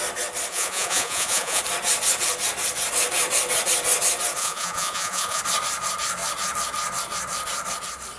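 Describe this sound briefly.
Steel pocket-knife parts being worked by hand with a file and abrasive.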